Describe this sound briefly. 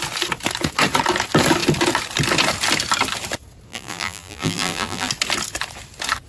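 A block of gym chalk crushed and crumbled in a hand: crackling, crunching and the patter of falling chalk, with a few sharp snaps.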